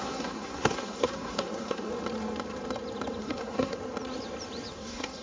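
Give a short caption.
A mass of honeybees buzzing as a package of bees is shaken out onto the hive's top bars, with scattered light clicks through the buzz.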